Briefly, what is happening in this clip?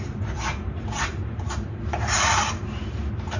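A utensil scraping and stirring batter in a mixing bowl.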